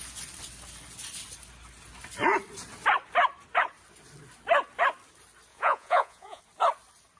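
Dog barking about ten times in short, sharp barks, starting a couple of seconds in and coming in quick pairs and threes before stopping near the end.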